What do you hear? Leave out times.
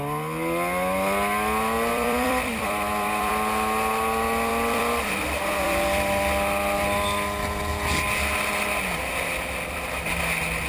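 Sport motorcycle engine under way.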